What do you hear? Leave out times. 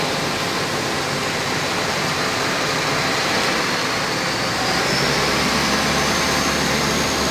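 Heavy diesel machinery engines running steadily.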